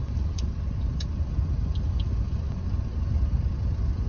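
Car engine idling, a steady low rumble heard from inside the cabin, with a few faint light clicks in the first couple of seconds.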